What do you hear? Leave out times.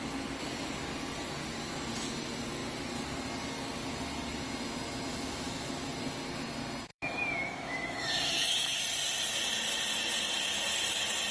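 A heavy CNC lathe turning a stainless steel roll.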